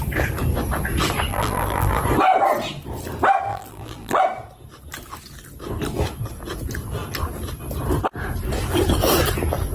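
Close-miked eating by hand: wet chewing and mouth smacks, with fingers squelching through curry and rice. Three sharper, louder smacks come in the middle, followed by a brief quieter stretch.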